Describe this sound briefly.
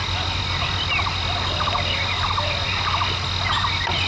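Waterside wildlife chorus: many short, rapidly repeated chirping calls over a steady high insect buzz and a low hum, with a few sharp clicks.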